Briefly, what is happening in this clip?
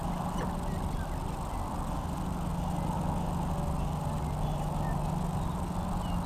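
Sharp-tailed grouse calling on a lek: scattered short clucking and cackling calls over a steady low hum.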